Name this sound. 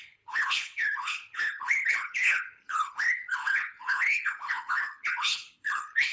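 songbird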